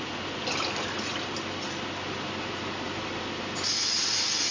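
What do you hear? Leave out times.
A steady hiss.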